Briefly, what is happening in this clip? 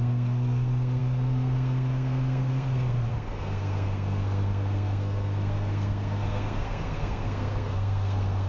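Honda B20-VTEC four-cylinder race car engine heard from inside the cabin, under hard throttle on track. Its pitch climbs slowly as the car accelerates.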